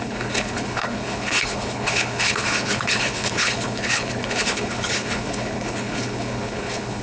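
Hard plastic clicking and scraping as a Goldwell colour measuring cylinder is handled, its threaded clear graduated tube being fitted into its grey plastic base. There is a quick run of sharp clicks and small scrapes between about a half and five seconds in.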